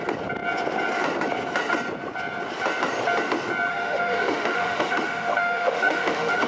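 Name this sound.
level crossing bell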